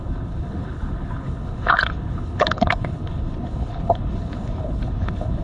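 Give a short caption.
Underwater ambience.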